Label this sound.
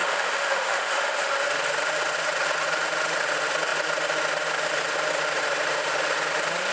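blender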